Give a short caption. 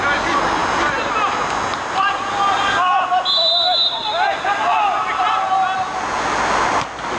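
Footballers' and onlookers' voices shouting and calling across an open pitch.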